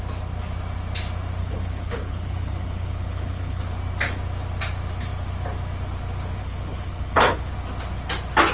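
Small plastic quick-release bar clamps being released and gathered up by hand: scattered clicks and clacks, then a louder clatter of clamps knocking together in the last two or three seconds, over a steady low hum.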